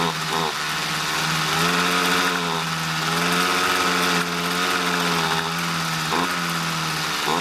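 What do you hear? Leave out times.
Ryobi RBC3046YE petrol strimmer's two-stroke engine being pull-started.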